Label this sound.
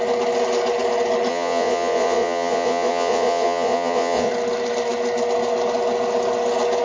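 power tool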